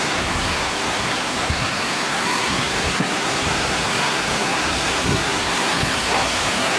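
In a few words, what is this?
waterfall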